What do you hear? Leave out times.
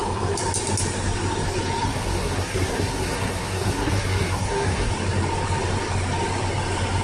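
Steady low electrical hum with a fainter high tone from the running water-cell exciter array and its 9XB driver card.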